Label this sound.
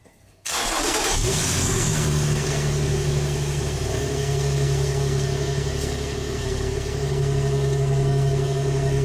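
car engine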